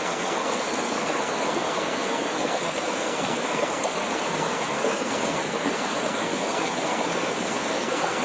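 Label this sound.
stream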